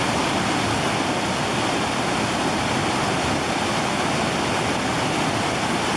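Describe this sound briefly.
Whitewater cascade tumbling over boulders in a rocky creek.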